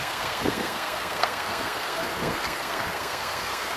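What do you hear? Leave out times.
Gulls calling.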